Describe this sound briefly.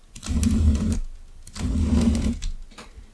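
A wooden popsicle-stick model house being turned around on a tabletop.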